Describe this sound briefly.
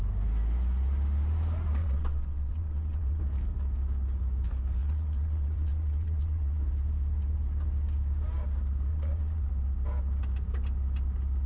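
Car driving along, a steady low engine and road drone, with a few sharp clicks over it.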